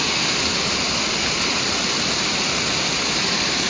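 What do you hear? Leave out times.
Steady rush of river water spilling over a low weir.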